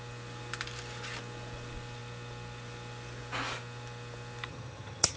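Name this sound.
trimming tool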